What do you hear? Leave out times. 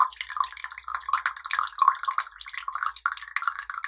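Green tea poured in a thin stream from a glass pitcher into a tall glass cup, splashing steadily.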